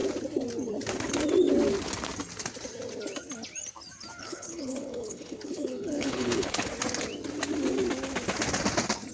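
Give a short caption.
A flock of domestic fancy pigeons cooing continuously, many low coos overlapping without a break.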